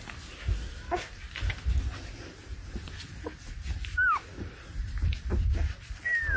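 Young Maremma–Great Pyrenees puppies whimpering: a short, high whine that falls in pitch about four seconds in, then a longer whine that slides downward near the end.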